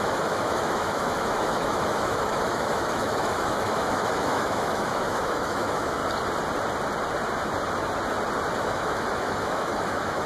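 Steady heavy rain falling on a lawn, trees and a puddled gravel drive: an even, unbroken hiss.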